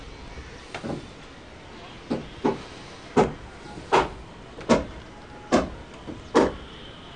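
Footsteps on the wooden deck planks of a fishing launch, a steady walking pace of about one step a second, starting about two seconds in and growing louder.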